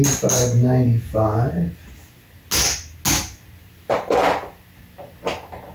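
Casino chips clacking as a stack is handled and set into a chip rack: a few sharp, separate clacks in the second half, about a second apart.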